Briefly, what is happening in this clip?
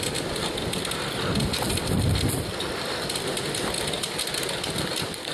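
Recumbent bicycle's tyres rolling over a rough, gritty paved path: a steady crackle with many small ticks and pops.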